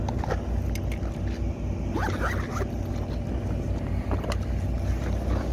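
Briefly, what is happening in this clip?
Steady low engine drone from nearby marine construction work, with scattered clicks and rustles of a zippered tackle case and backpack being handled.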